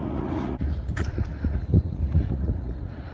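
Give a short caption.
A steady room hum with the soft rustle of paperback pages being turned by hand.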